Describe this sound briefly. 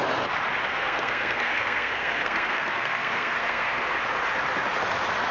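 Toy trains running on a layout's metal track: a steady rolling rumble and hiss of wheels and motors.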